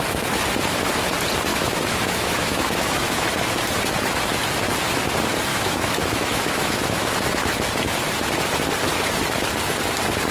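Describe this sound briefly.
Heavy rain pouring steadily: a dense, even hiss of countless drops with scattered sharper drop hits.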